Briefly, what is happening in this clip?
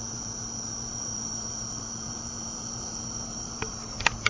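Motor of a spinning LED persistence-of-vision display running at steady speed.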